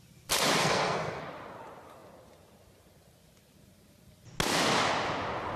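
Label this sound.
rifle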